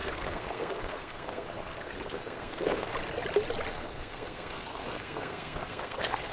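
Fast canal current swirling and rushing past the bank, a steady wash of moving water.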